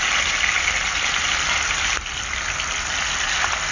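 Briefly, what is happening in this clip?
Marinated rohu fish steaks frying in hot mustard oil in a kadhai.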